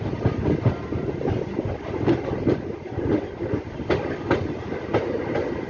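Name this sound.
train wheels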